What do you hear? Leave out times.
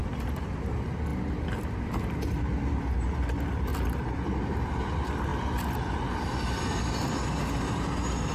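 Road traffic on a multi-lane city street: a steady low rumble of engines and tyres that swells as cars pass.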